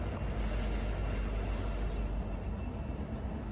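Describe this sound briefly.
Diesel-hauled freight train led by a Union Pacific locomotive approaching and running past under a highway overpass.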